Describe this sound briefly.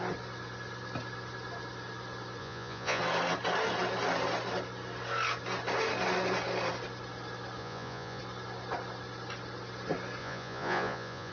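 Electric wood lathe running with a steady motor hum while a hand-held turning tool cuts a spinning wooden spindle.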